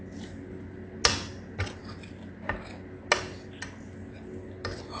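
Metal spoon clinking and scraping against a ceramic plate while rice is scooped up. There is a scattered series of sharp clinks, the two loudest about a second in and about three seconds in.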